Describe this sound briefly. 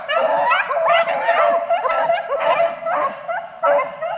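A pack of rabbit-hunting dogs baying and yelping together while running a rabbit.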